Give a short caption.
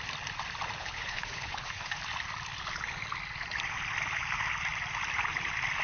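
A dense school of patin (pangasius catfish) feeding at the surface of a pond, a steady patter and churn of many small splashes as they snatch thrown feed pellets.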